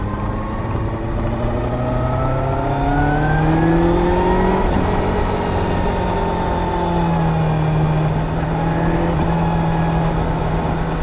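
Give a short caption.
Suzuki GSR 750's inline-four engine heard from the rider's seat, its pitch climbing and falling several times as the throttle is opened and closed through the bends.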